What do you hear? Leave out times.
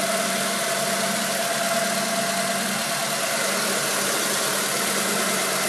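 1995 Honda Accord engine running with a steady whining tone.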